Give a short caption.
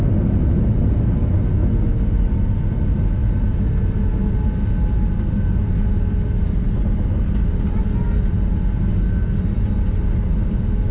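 Cabin noise of an Airbus A320 rolling on the ground after landing: a steady, loud rumble of engines and wheels.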